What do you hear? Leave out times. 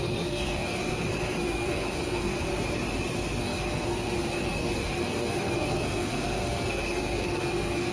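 Stretch film production machines running: a steady mechanical din with a constant high whine and a low hum.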